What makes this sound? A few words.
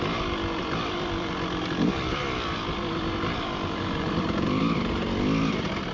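dirt bike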